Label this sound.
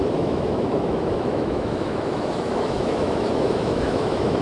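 surf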